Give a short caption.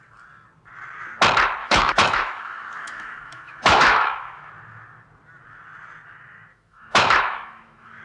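Small-bore TOZ-8 training rifles firing single shots, more than a dozen at irregular intervals, some in quick pairs, each echoing off the concrete walls of a rifle range.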